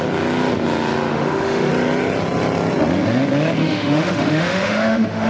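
A motor vehicle engine running steadily, then revving several times in the second half, its pitch rising with each rev.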